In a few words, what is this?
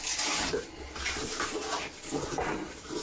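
packing tape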